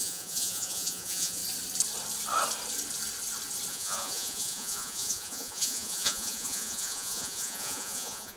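Bathroom sink tap running water into the basin, with a few brief louder splashes, until it is shut off about eight seconds in.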